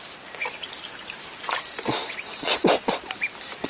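Ducklings feeding from a shallow dish: a handful of sharp taps and knocks, the loudest nearly three seconds in, with a few faint short high peeps.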